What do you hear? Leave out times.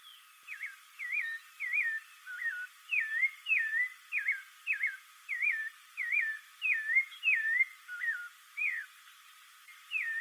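Spectacled thrush (caraxué, Turdus nudigenis) singing.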